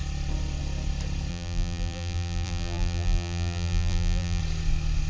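Sport motorcycle engine running at a steady, moderate pace while riding, with no revving or gear changes.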